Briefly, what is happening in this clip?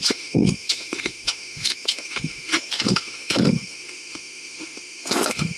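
Crab and shellfish catch clattering and scraping in an aluminium basin as it is tipped in and handled: irregular clicks and knocks with a few duller thuds. Night insects keep up a steady high chirring behind.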